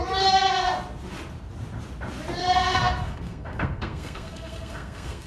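Boer goat bleating twice, each call about a second long, with a fainter third bleat near the end.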